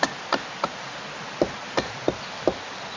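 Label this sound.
hammering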